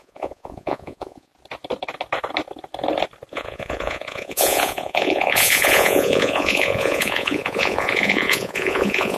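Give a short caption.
Kleinbahn ÖBB 1042 model electric locomotive, driven by two Kleinbahn disc-commutator motors, running on model track.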